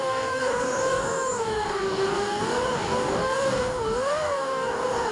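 ImmersionRC Vortex 285 racing quadcopter's brushless motors and propellers whining, heard from the quad's own onboard camera. The pitch rises and falls continuously as the throttle changes through the turns, with a sharp upward swing about two-thirds of the way through.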